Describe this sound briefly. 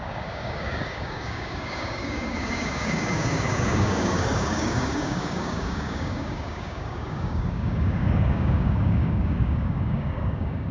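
Embraer 175 jet's twin turbofans passing low overhead on final approach.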